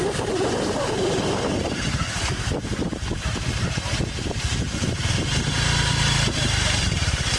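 Small motorbike engine running while riding, a low rumble with a rapid flutter; the engine note grows steadier and stronger near the end.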